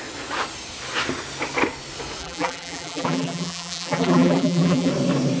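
Airbrush spraying paint onto a styrofoam ball in short hissing spurts, with a low steady hum coming in about halfway through.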